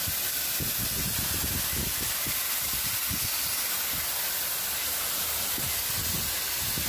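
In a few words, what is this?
water spray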